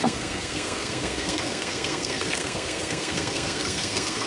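Steady rain falling on a corrugated metal roof, heard as an even hiss.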